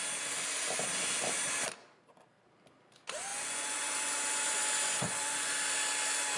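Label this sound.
drill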